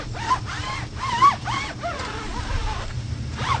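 Foam applicator pad rubbing tire shine onto a rubber tire sidewall in short, rasping wiping strokes. Bird chirps sound in the first couple of seconds over a steady low hum.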